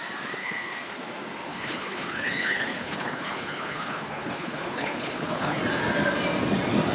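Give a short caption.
Sky ride gondola running along its cable toward the station.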